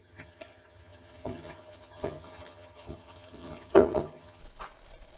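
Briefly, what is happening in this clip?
A spoon stirring sautéed porcini slices in a stainless steel pan: soft scrapes and a handful of light knocks against the pan.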